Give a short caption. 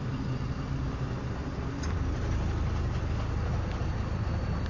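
Car engine idling with a steady low hum, heard from underneath the car near the exhaust muffler.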